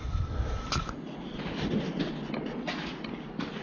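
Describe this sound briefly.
Footsteps and scuffing over rubble and grit, irregular.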